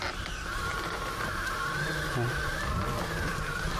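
Electric skateboard motor whining at a steady, slightly wavering pitch as the board rolls slowly over a dirt track, with scattered small clicks from the wheels on grit.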